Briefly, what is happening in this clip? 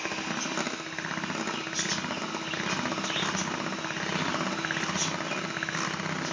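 Electric hand mixer switched on, its motor spinning up quickly to a steady hum as the beaters whip cake batter of eggs, sugar, oil and yogurt, with a dense rattling clatter of the beaters in the bowl.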